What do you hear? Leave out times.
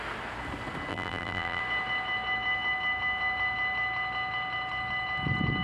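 Level crossing warning bells ringing in a rapid, steady repeating pattern.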